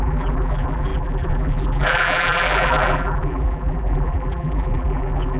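A woman sighs: one long breathy exhale about one and a half seconds in, lasting about a second. Faint short chirps repeat in the background.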